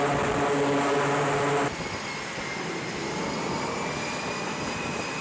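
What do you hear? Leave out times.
Jet aircraft engines running on an aircraft carrier's flight deck.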